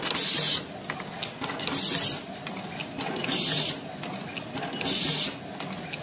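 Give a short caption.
Automatic pre-insulated terminal crimping machine running through its repeating cycle: a steady mechanical clatter.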